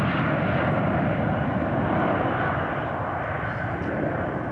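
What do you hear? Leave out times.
Twin-engine jet airliner's turbofan engines running loud as it moves along the runway.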